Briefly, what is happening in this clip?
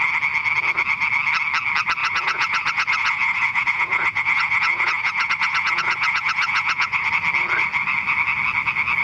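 Male European tree frog (Hyla arborea) giving its advertisement call: a fast, unbroken run of pulsed notes.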